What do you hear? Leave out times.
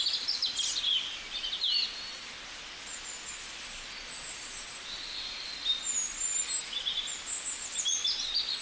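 Birds chirping and calling in quick clusters of short, high-pitched notes over a steady background hum.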